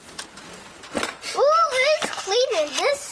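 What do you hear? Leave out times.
A few sharp clicks and knocks of hands working at the rear seat inside a car.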